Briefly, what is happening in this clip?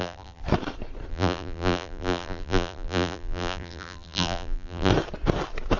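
Ice coated in green powder being bitten and chewed close to the microphone.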